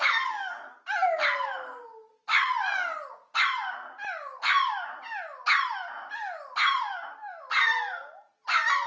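Pomeranian howling in a run of short yowls, about one a second, each sliding down in pitch.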